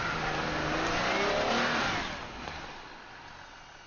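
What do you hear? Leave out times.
Jeep engine revving under load while crawling over an off-road obstacle, its pitch climbing and falling with the throttle.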